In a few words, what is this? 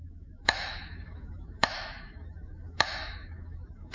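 metronome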